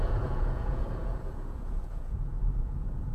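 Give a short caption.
Steady low road and engine rumble of a moving car, heard from inside the cabin.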